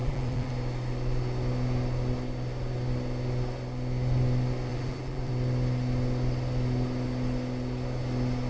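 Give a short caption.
Beechcraft G58 Baron's twin six-cylinder Continental engines and propellers droning steadily in the climb-out, props pulled back to a reduced RPM.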